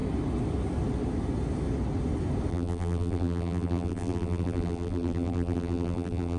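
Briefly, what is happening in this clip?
Steady cabin noise inside an Airbus A321neo on descent: an even low rumble of airflow and engine.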